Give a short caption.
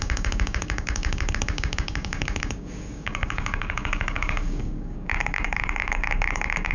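Fast typing on an Akko ACR68 Pro acrylic-cased mechanical keyboard fitted with WS heavy tactile switches.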